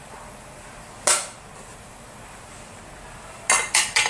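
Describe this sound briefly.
Sharp knocks of a small garden tool against a plastic plant pot while soil is packed around a coir-wrapped pole.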